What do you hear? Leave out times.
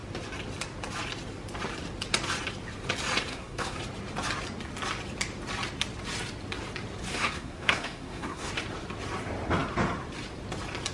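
Paper banknotes being counted by hand.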